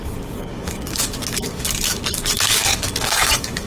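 Foil wrapper of a Panini Prizm baseball card pack being torn open and crinkled by hand, in a few short rips, the loudest between about two and a half and three and a half seconds in.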